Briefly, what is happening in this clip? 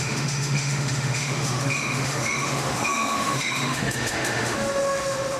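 Passenger train pulling into a station at close range.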